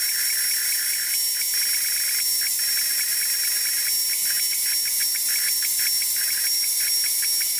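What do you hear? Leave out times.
CNC router spindle running, a steady high-pitched whine and hiss, as a fine engraving bit cuts lettering into hardwood.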